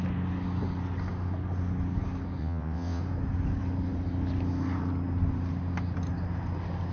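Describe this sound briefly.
A boat motor running with a steady, low, even hum.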